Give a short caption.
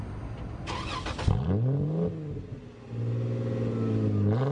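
Jeep engine heard at the tailpipe, its muffler cut out and the exhaust outlet moved, with an added tip.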